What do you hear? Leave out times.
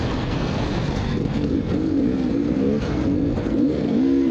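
Two-stroke enduro dirt bike engine revving up and falling back over and over as it is ridden through the course, over a steady rushing noise.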